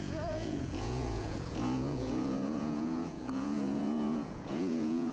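Motocross bike engine at speed, revving up and falling back several times through the corners and straights, with wind buffeting the microphone.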